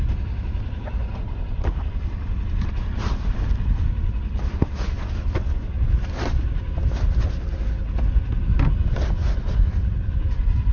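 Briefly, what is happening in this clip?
Wind rumbling on the microphone, with a sail's cloth rustling and crackling in sharp bursts now and then as it is bundled and lashed by hand.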